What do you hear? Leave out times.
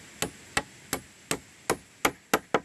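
About fifteen sharp blows of a hand tool striking wood. Two spaced strikes come first.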